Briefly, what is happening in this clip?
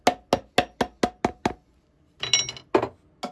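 Shoemaker's hammer tapping small nails through a boot's midsole into the welt, in short bursts of quick sharp taps with a slight ring.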